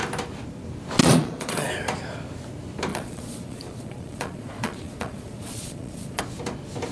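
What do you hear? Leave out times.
Chiropractic adjustment on the treatment table: a series of sharp thuds and knocks, many in quick pairs, from thrusts into the patient's back.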